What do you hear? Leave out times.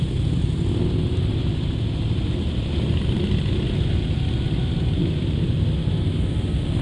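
A column of Harley-Davidson V-twin motorcycles riding slowly past, their engines making a dense, steady low rumble.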